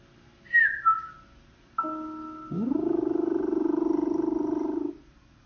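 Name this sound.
parrot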